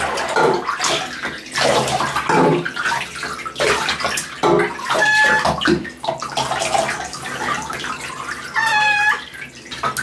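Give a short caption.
Water splashing and sloshing in a bathtub as hands scoop it over a wet cat, in short repeated splashes.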